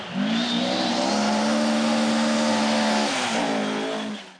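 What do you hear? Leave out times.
Ford Escort Mk2 rally car's engine at full throttle as the car approaches.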